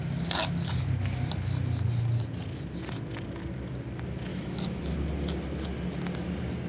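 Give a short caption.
A cat crunching and chewing dry fried food, with many faint crisp clicks.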